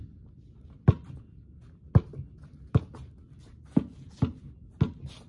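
A basketball being dribbled on the driveway: sharp bouncing thumps about once a second, coming a little quicker towards the end, about seven in all.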